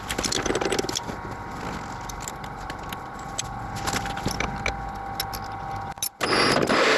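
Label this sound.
lathe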